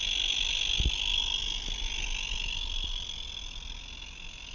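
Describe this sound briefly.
Regner Vincent live-steam model locomotive running under steam.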